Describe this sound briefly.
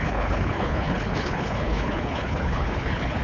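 Diesel locomotives of a slow freight train passing.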